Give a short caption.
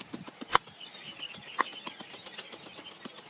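Dry twigs and sticks clicking and snapping as they are handled and laid into a pile for a fire.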